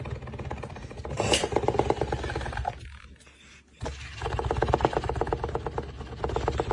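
Kitten purring: a fast, even, buzzing rhythm in two long stretches, with a short break about two and a half seconds in.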